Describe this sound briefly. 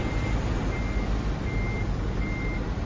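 Heavy diesel trucks and a road-milling machine running at close range, a steady engine hum over traffic noise.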